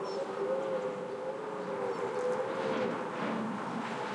Deer rut - Brame Cerf
OKM II binaural capsules
ZoomH5
Senheiser MKE600
cerfs, animals, ambient, deer, field-recording, nature